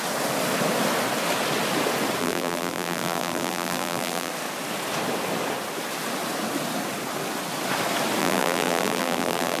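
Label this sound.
waves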